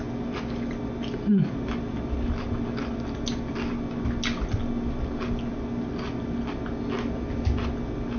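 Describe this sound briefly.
Metal fork clinking and scraping in a glass bowl of cucumber slices in ranch dressing, with a few louder clinks, and soft chewing of cucumber between them. A steady low hum runs underneath.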